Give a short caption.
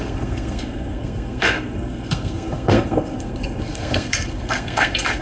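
Kitchen containers and utensils clinking and knocking: several separate sharp knocks spread out.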